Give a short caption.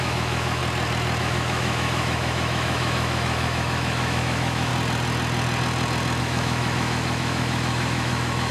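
Ford Lehman 120 hp six-cylinder marine diesel idling steadily at about 900 rpm, heard through the closed engine-room floorboards as a low, even hum.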